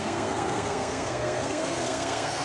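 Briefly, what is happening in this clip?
Several speedway saloon cars racing on a dirt oval, their engines rising and falling in pitch as they accelerate down the straights and lift through the turns.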